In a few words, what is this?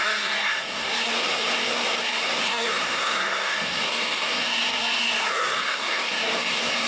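CNC router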